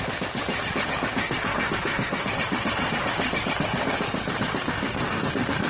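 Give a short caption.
Indian Railways sleeper coach running on the rails, heard from inside the coach: a fast, even clatter of wheels over track with the repeated knock of a flat wheel.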